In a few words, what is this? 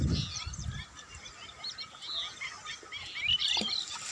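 birds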